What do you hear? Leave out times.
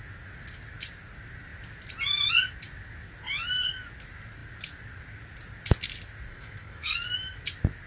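Russian Blue kitten mewing again and again: short, high-pitched calls that bend up and down, coming in little clusters, with scattered sharp clicks in between.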